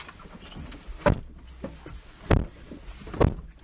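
Car doors being shut, three heavy thumps about a second apart, over a low steady rumble.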